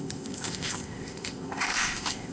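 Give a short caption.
A plastic scraper card scraped across a metal nail-stamping plate to clear off excess polish.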